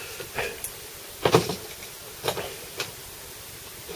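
Scattered light clicks and taps of pliers and a small model locomotive chassis being handled on a workbench cutting mat, the loudest knock about one and a half seconds in.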